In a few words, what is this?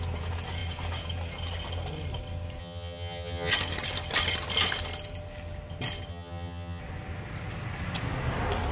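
metal clinks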